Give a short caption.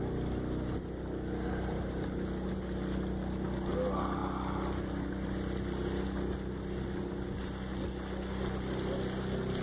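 Small motorboat's engine running steadily at cruising speed, a constant even drone.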